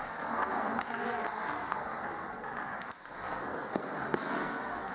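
Sharp knocks of a table tennis ball striking bats and the table, bunched in the first second of the rally, with a couple more knocks about four seconds in, over the steady background noise of a sports hall.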